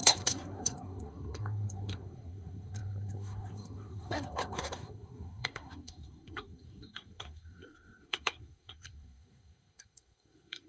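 Scattered light clicks and taps of a 3D-printed resin bullet mold and its lids and plier-style handles being handled in thick gloves, with a louder click just under half a second in and a cluster around four and a half seconds in. A low rumble underneath fades out about halfway through.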